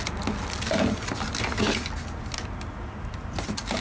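Plastic packaging bags crinkling and rustling as parts are handled and lifted out of a cardboard box: a few separate short rustles, the loudest about a second in and near the end.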